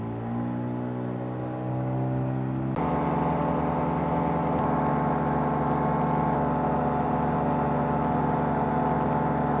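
Twin Yamaha outboard motors getting under way: the engine note rises steadily for about three seconds, then jumps abruptly to a louder, steady run at speed, with the rush of the wake beneath it.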